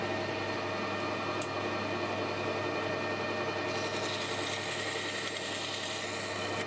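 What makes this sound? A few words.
metal lathe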